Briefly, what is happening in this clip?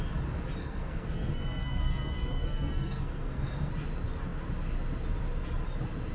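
St. Louis MetroLink light-rail car running between stations, heard from inside the car: a steady low rumble of wheels on track, with faint high tones coming and going.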